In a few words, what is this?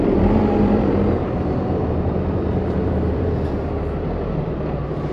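backhoe engine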